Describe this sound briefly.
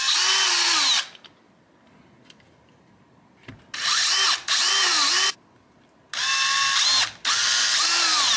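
Cordless drill running in about five short bursts as it bores through a plastic mounting tab into a wooden backing board, its motor pitch rising and falling with the trigger.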